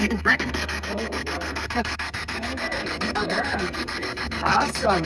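Spirit box sweeping rapidly through radio stations, played through a small round portable speaker: static hiss chopped by rapid, evenly spaced clicks, with brief snatches of garbled radio voice and tone.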